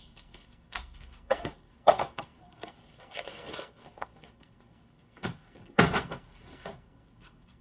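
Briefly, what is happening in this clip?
Gloved hands opening and handling boxes of trading cards: crinkling and tearing of packaging, cardboard rubbing, and scattered sharp clicks and thunks.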